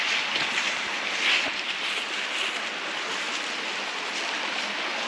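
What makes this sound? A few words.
creek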